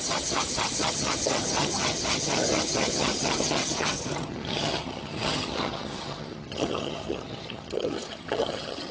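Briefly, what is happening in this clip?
Fly reel's click ratchet clicking rapidly and evenly as slack line is wound back onto the reel while playing a hooked rainbow trout.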